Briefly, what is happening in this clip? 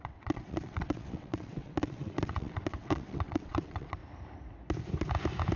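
Aerial fireworks shells bursting in a dense, rapid barrage of bangs and crackles.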